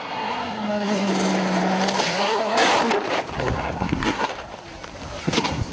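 Citroën DS3 WRC rally car's engine running hard, then a loud crash about two and a half seconds in as the car leaves the road. Crunching impacts and knocks follow as it tumbles, with a few more thuds near the end.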